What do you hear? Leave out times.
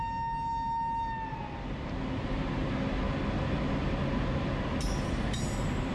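Indian Railways WAG-9 electric locomotive and its freight wagons rolling slowly past: a steady rumble of wheels on rail with scattered sharp clicks.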